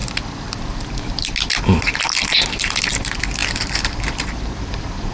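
Thin plastic film being peeled and torn off a ball-shaped plastic lip balm container: a faint run of crinkling and crackling, densest from about one and a half to four and a half seconds in.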